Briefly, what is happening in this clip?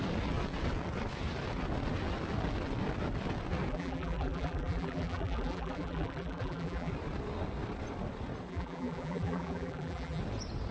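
Steady running noise of a vehicle on the move, engine and road noise together.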